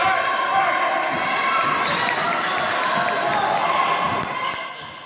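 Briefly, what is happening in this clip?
A basketball bouncing on a hardwood gym floor during a game, heard under ongoing voices of players and spectators in a large, echoing gym.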